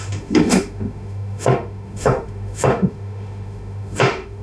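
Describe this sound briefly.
Chef's knife chopping garlic cloves on a wooden cutting board.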